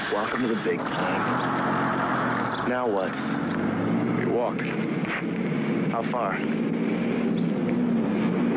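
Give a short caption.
A coach bus's diesel engine running steadily.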